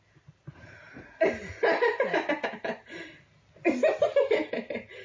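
Two girls laughing in two bursts, the first about one and a half seconds in and the second about four seconds in.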